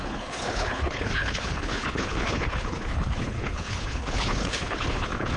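Wind buffeting the microphone over the rattle and crunch of a mountain bike rolling across loose stones, with many small clicks and knocks from the tyres and frame.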